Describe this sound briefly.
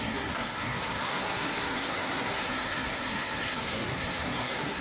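Small waves washing onto a sandy beach.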